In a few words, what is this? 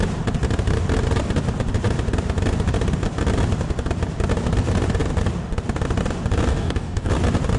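fireworks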